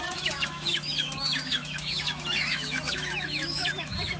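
A cage full of black chickens calling: many short overlapping clucks and chirps, several a second, over a steady low hum.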